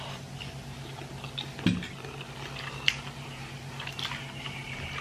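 A person chewing a mouthful of bakso meatball and noodles, with small wet mouth clicks. A steady low hum runs underneath, and there is one sharp knock about one and a half seconds in.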